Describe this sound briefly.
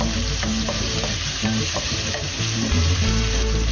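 Onion and tomato slices sizzling in hot oil in a nonstick wok, with a wooden spatula stirring and scraping through them. The sizzle is a steady loud hiss, with small clicks from the spatula.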